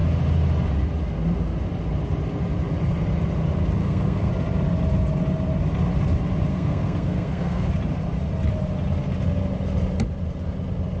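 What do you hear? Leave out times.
Scania L94UB bus with a ZF automatic gearbox heard from inside the saloon while driving: the five-cylinder diesel drones low with a rising and falling transmission whine.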